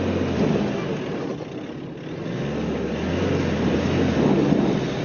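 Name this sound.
pickup truck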